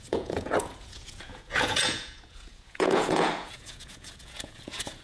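Metal clinks and knocks from a wrench and loose parts at the front wheel hub of a Honda CT70 mini bike: a handful of separate strikes, the loudest about three seconds in.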